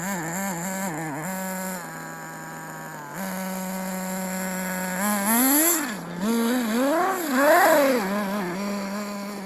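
Redcat Racing Tornado S30 nitro RC buggy's small engine revving up and down over and over in quick bursts. It drops to a steady lower drone for about a second and a half, about two seconds in, and the loudest revs come about halfway through and again near the eight-second mark.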